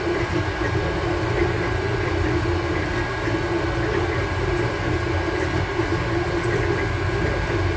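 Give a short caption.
Sunlu Terminator 3 FDM 3D printer running a print: a steady whir of its cooling fans and stepper motors as the print head and bed move, with a few faint ticks.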